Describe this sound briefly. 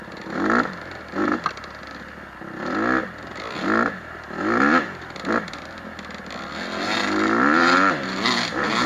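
Dirt bike engine heard close up from on the bike while riding a trail, its pitch rising and falling as the throttle is opened and closed in repeated short bursts, with clattering from the bike over rough ground.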